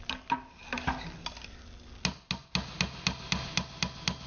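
Metal spoon stirring thick hot-process soap in a stoneware crock pot. There are a few scattered knocks at first, then from about two seconds in the spoon clicks against the crock at a steady rate of about four times a second.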